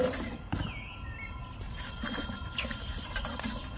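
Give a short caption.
A longbow loosed: a sharp crack of the string on release.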